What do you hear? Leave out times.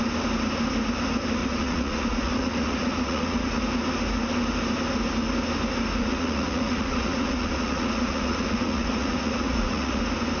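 Light aircraft's engine and propeller running at a steady drone in level flight, with wind rushing over the camera.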